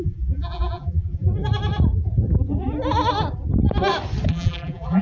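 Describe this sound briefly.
Makhi Cheeni goats bleating again and again, one wavering call after another.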